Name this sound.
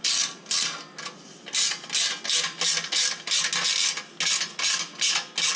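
ratchet wrench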